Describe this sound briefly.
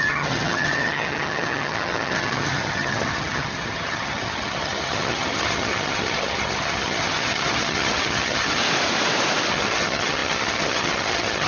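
Sea surf washing on a sandy beach, a steady rushing hiss that swells and eases.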